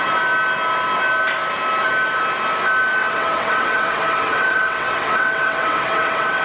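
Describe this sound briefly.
Jet airliner engines running.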